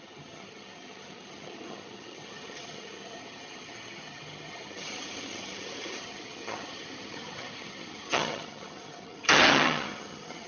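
Parts of a homemade Rube Goldberg chain-reaction contraption set off one after another over a low steady hiss: a sharp knock, then about a second later a loud bang that dies away over about a second.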